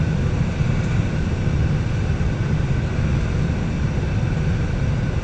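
Steady rush of airflow over a glider's canopy in gliding flight, heard from inside the cockpit.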